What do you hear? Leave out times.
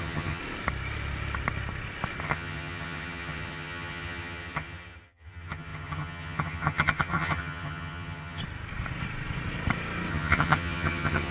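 Scooter ride in city traffic.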